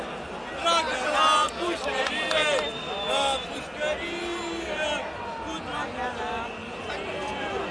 Sector, Bucharest, Romania - Anti graft protest 2017